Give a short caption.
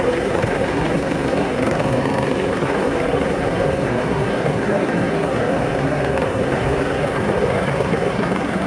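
Kubota KL30 tractor's diesel engine idling steadily.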